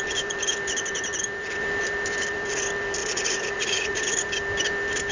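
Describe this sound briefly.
Electric nail drill (e-file) running at a steady high-pitched whine while its bit grinds down gel on a fingernail, the grinding coming in quick, uneven strokes as the bit touches and lifts off the nail.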